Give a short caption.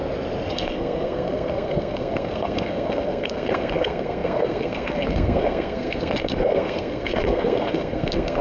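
Footsteps of an angler wading at a river's edge: water sloshing around the boots and scattered small knocks on rock, with a few heavier steps, over a steady faint hiss.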